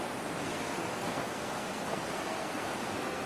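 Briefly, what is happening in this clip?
A river in full flood rushing through rapids: a loud, steady rush of churning whitewater.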